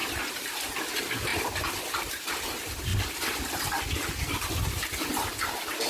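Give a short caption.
Piglets rooting and feeding on a littered pen floor.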